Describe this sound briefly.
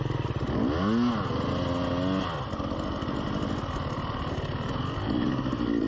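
KTM 300 two-stroke dirt bike engine running at low speed.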